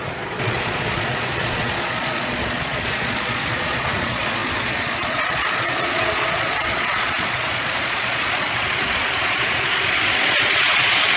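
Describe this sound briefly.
HO scale model train running on the layout's metal track: a steady rolling hiss and rumble of wheels on rail.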